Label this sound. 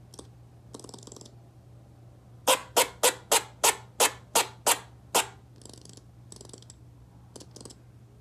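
squirrel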